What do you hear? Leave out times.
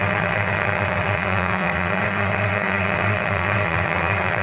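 GAUI QuadX quadcopter's electric motors and propellers buzzing steadily in flight, close to the on-board camera, with a slight waver in pitch as the throttle shifts.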